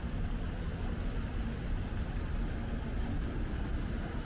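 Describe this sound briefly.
Downtown street ambience: a steady rumble of city traffic.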